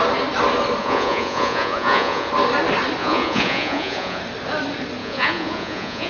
Hühnermarkt, Frankfurt am Main, Deutschland - 14th of August 2018 Teil 3
Third part of the walk through the newly built and contested area of the 'old town' in Frankfurt. A guide is talking about reconstruction as a technique or rebuilding an area - the churchbells are tolling, people talking about old and new, about the underground, some construction workers are discussing about doors and if they are open or closed. All recordings are binaural.
Frankfurt am Main, Germany, 14 August 2018